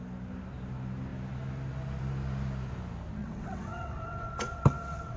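A Turkish-style horsebow shot: about four seconds in, the bowstring snaps on release, and a fraction of a second later the arrow hits the target with a sharp crack, the loudest sound. A rooster crows in the background around the shot.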